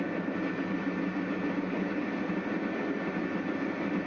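Diesel locomotive engines running steadily as a lashup of locomotives moves by.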